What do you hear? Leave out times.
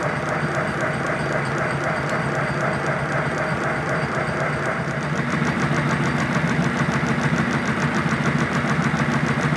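Live-steam model of the locomotive Lion running in steam on the bench: steady hissing steam with the clatter of its motion and exhaust beats.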